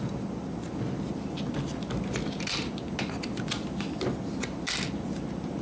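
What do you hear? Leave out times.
Small plastic toy vending-machine candy dispensers clicking as they are worked, with small round mints clattering down into the plastic dispensing trays.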